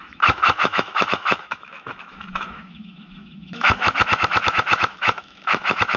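Airsoft guns firing in three rapid strings of shots, about ten a second: one about half a second in, a longer one from about three and a half seconds in, and a short one near the end.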